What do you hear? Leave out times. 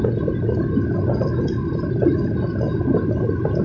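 Jet airliner cabin noise in the climb: a steady, low drone of engines and airflow with a faint steady whine above it.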